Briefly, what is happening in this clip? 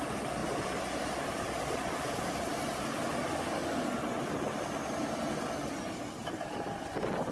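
Komatsu D375A crawler bulldozer's diesel engine running steadily under load while its blade pushes soil, with the rough rumble of the tracks and earth.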